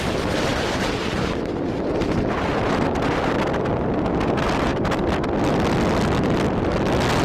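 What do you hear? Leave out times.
Wind buffeting the phone's microphone on the open deck of a moving ferry: a loud, unsteady rush with no distinct tones.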